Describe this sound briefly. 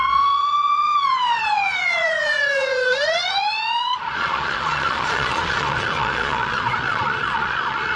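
Sirens of a convoy of preserved fire engines. A fast yelping warble gives way to slow rising-and-falling wails from more than one siren at once.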